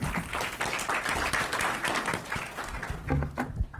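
Audience applauding with many hands clapping at once, dying away about three seconds in.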